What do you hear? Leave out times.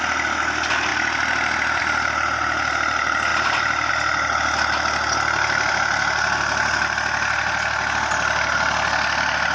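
Massey Ferguson 240 tractor's three-cylinder diesel engine running steadily under load while pulling a cultivator through tilled soil.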